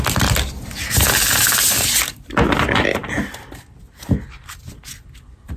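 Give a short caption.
A Light Seer's tarot deck being shuffled by hand.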